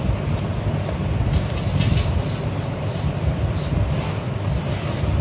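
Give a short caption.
Steady low background rumble.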